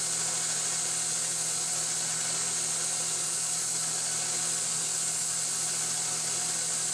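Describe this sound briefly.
Belt grinder running steadily with a steel cutter head held against the belt, a continuous grinding hiss over a constant motor hum. The back of the cutter body behind its carbide inserts is being ground away for clearance, so the body won't drag on the work.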